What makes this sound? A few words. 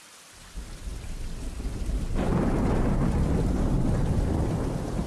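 thunder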